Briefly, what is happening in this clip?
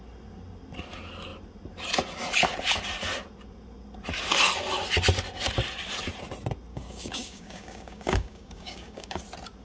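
Cardboard product box handled and opened by hand.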